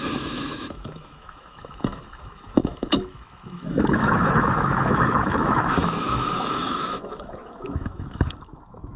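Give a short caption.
A scuba diver breathing underwater through a regulator.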